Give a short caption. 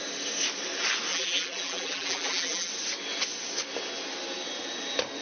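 1949 Electrolux Model 30 tank vacuum running, its motor fans and baffles freshly cleaned, with a steady hum under the rush of air; the rush comes and goes as a hand covers and uncovers the wand opening.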